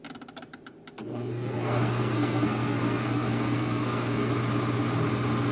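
A GE Potscrubber 970 dishwasher's mechanical timer knob clicks as it is turned. About a second in, the dishwasher motor starts and runs with a steady hum, running without a load because no water has come in yet.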